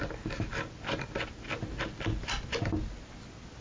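Cocktail bottle and measuring jigger being handled over glasses: a quick run of light clicks and taps as the cap comes off and the syrup is measured out.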